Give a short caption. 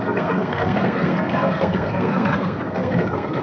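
Outboard engine of a passenger longboat running steadily at speed, a constant hum under loud rushing wind and water.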